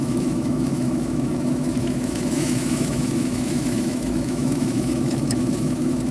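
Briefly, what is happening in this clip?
Traeger pellet grill's fan running with a steady hum under the hiss of bacon-wrapped chicken thighs sizzling, with a couple of light clicks of metal tongs.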